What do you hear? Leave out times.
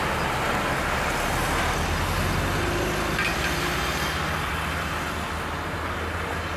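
Terra-Gator 8103 lime spreader's diesel engine running steadily as it drives across a stubble field spreading lime.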